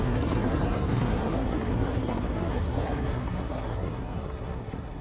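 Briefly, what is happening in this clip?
Wind rushing over the microphone while riding the WMoto Gemma 125 scooter at speed.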